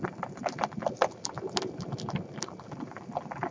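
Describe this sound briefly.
A yogurt cup crackling and popping under a gas torch flame as its plastic wall scorches and blisters.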